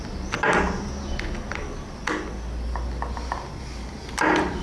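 Screwdriver driving a small screw into the red plastic tying head of a Rubangel Tape Binder, giving scattered sharp clicks and knocks of metal on plastic. A louder clatter of handling the part comes near the end.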